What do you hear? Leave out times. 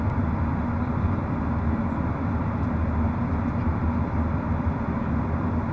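Cabin noise inside a Boeing 737-800 in flight: the steady drone of its CFM56 turbofan engines and the airflow over the fuselage.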